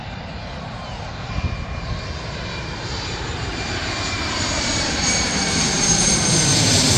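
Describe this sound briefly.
Twin-engine jet airliners flying low overhead. One jet passes and fades.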